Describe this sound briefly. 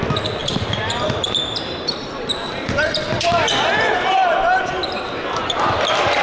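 Basketball dribbled on a hardwood court in repeated thuds, with sneakers squeaking on the floor and crowd voices echoing in a large gym.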